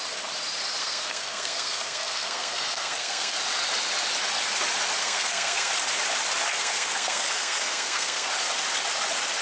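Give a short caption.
A steady, even rushing hiss.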